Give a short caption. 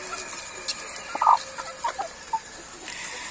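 A flock of chickens and pullets clucking softly while foraging.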